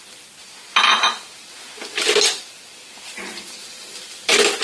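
A utensil clinking and scraping against a cooking pot as dried guajillo chile strips are stirred in oil, in four short clatters about a second apart.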